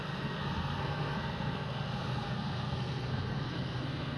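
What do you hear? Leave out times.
Claas Lexion 780 combine harvester running under load while cutting wheat: a steady engine drone mixed with the whir of the header and threshing machinery.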